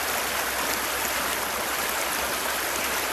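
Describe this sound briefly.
Shallow, fast stream rushing over rocks: a steady rush of water.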